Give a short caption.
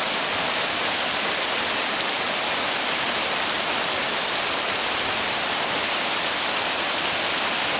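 Whitewater river rapids rushing steadily, a dense, unbroken wash of churning water.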